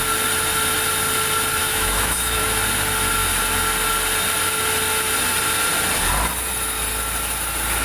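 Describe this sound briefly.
Large vertical sawmill band saw running steadily with a constant whine as wooden planks are fed through it and sawn.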